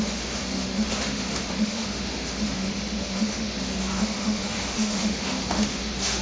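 Steady low hum over a faint hiss, with scattered soft thuds and scuffs of bare feet and bodies on foam floor mats as martial artists move and grapple.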